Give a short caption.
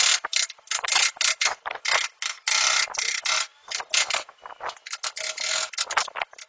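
Scattered clicks and knocks.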